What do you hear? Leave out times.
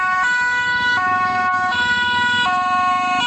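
Dutch ambulance two-tone sirens, alternating between a high and a low note.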